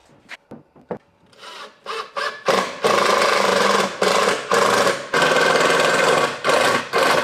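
Cordless drill driving screws into a pine board box, its motor whirring in a run of short stop-start bursts. A few light wooden knocks come before it.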